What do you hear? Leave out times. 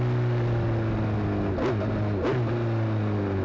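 A vehicle engine running steadily under heavy rushing noise.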